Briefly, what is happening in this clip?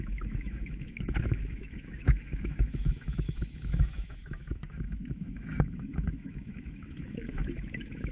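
Scuba diver breathing through a regulator underwater.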